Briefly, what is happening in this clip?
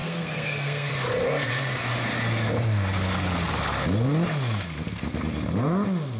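Ford Escort Mk2 rally car's engine revving hard, its pitch climbing through each gear and dropping sharply on the shifts and lifts, with quick rises and falls for the corners.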